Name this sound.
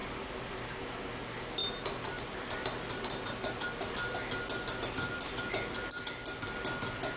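spoon in glass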